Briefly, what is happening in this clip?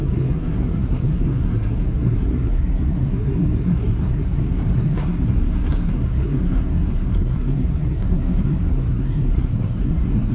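Jet airliner noise: a loud, steady low rumble that does not change.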